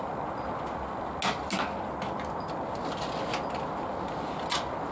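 Three sharp clicks over a steady outdoor hiss: a loud pair about one and a half seconds in, a quarter of a second apart, and a single one near the end.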